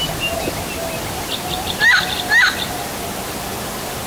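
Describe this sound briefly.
Helmeted friarbird (koak-kaok) calling: two harsh two-note calls.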